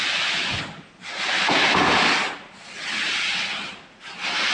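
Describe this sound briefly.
A long two-handled sanding board worked by two people, rasping back and forth over filler on a boat hull.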